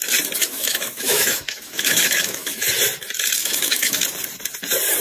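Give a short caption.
Bars of gym chalk and kinetic sand crushed and crumbled by hand: dry, crackly crunching and crumbling in irregular squeezes.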